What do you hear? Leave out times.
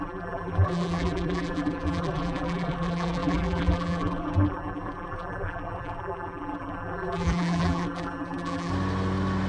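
Ferris mower's engine running steadily under load as the deck cuts through tall, dense grass and weeds, its hum wavering slightly now and then.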